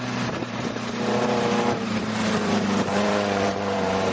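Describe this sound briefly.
Dune buggy engine running hard over sand dunes.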